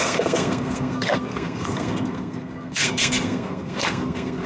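Cardboard toy box being pulled off a shelf and handled: a few scattered scrapes and knocks, over a faint steady background hum.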